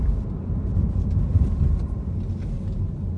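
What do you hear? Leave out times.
Car driving through city streets, heard inside the cabin.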